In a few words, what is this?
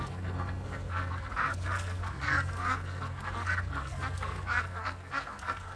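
duck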